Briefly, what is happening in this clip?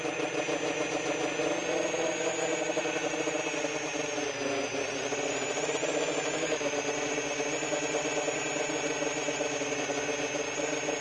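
QAV-R 2 XL 10-inch FPV quadcopter's brushless motors and propellers whirring steadily in flight.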